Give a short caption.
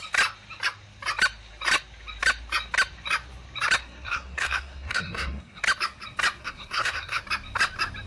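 Green junglefowl calls used as a hunting lure.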